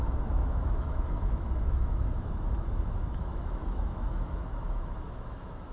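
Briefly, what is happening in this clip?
Steady low rumble of a car's road and engine noise heard from inside the cabin through a dash cam microphone.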